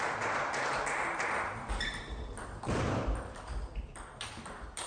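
Table tennis ball hit back and forth by rackets and bouncing on the table, a quick run of sharp pinging clicks with a hall echo, dense in the first half. A heavier thump comes just before three seconds in.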